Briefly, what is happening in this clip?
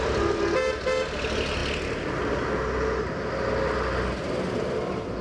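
Truck air horns blasting several times as lorry tractor units drive past.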